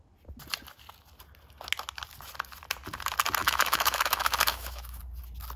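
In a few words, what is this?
plastic bag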